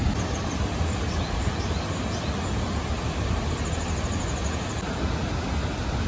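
Steady rush of a shallow rocky river tumbling over a small weir, with a few faint bird chirps and a short high trill about three and a half seconds in.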